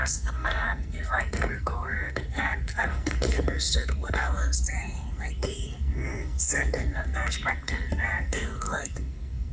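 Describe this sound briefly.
A woman whispering close to the microphone.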